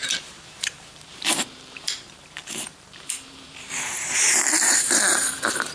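Light clinks and taps of a glass bottle and glassware on a bar counter. From about three and a half seconds in comes a louder gulping sound lasting about two seconds as a drink is downed from a glass.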